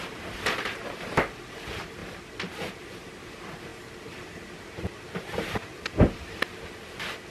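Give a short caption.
Bedding being stripped off a bed by hand: irregular rustling and swishing of sheets, pillowcases and blankets, with scattered soft knocks as pillows and covers are pulled and dropped.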